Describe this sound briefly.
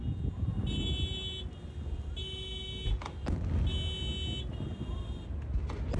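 Car alarm sounding in a repeating on-off pattern of high tones, set off by the noise of the fireworks.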